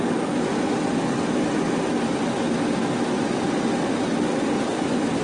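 Steady flight-deck noise of a Boeing 737-800 on final approach: an even rushing hum of airflow and engines, with nothing standing out above it.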